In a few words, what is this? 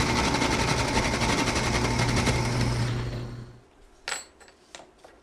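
metal parts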